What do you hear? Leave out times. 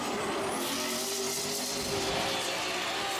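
Toyota GT86 drift cars drifting, their engines revving up and down with the throttle while the tyres squeal and hiss through long slides.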